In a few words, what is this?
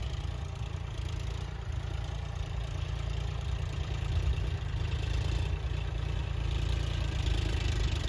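tractor engine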